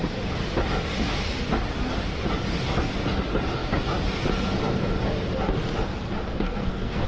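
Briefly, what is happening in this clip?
Steam locomotive hauling a train of coaches, its exhaust hissing in repeated swells while the coaches' wheels click over the rail joints.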